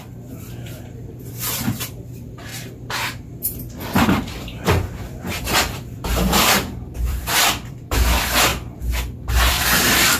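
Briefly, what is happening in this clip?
Trowel spreading and scraping microcement base coat onto a wall.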